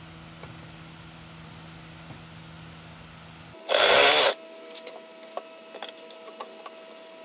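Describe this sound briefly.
Small clicks and taps of a hose fitting being handled and screwed in at the bottom of a wooden half-barrel tub, over a steady hum.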